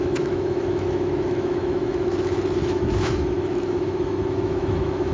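A steady machine hum, one even tone, with a few crackles of a plastic bag of frozen French fries being pressed and turned by hand, the loudest about three seconds in.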